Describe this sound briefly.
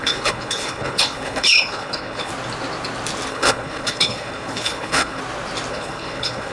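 A metal fork clinking and scraping in a glass salad bowl as leafy greens are stirred: a scattering of short, sharp clicks and squeaks.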